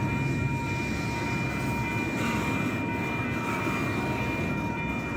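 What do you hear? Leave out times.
Double-stack intermodal container train of well cars rolling past: a steady rumble and clatter of wheels on the rails. A steady high-pitched tone runs over it without a break.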